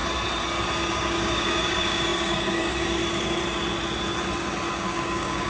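Microweily TY-1860TS lathe running, its motor and spindle drive giving a steady, even hum with a faint whine, a little louder about one and a half seconds in. There are no knocks, rattles or grinding in it.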